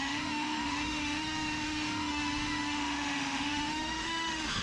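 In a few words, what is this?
drone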